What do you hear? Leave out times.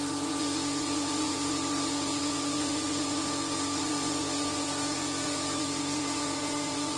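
Steady machinery drone: a constant hum with one strong tone, several fainter higher tones and a hiss over it, without any change in pitch or level.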